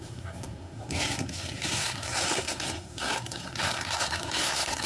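Thin clear plastic bag holding small nail-drill sanding bands being handled and crinkled, starting about a second in.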